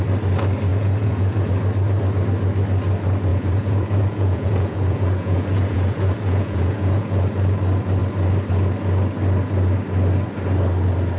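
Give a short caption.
John Deere lawn tractor's engine running steadily as the tractor drives along, a constant low drone with a quick flutter.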